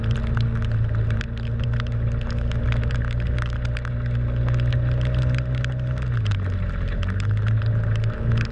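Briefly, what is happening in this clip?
Motorboat engine running steadily.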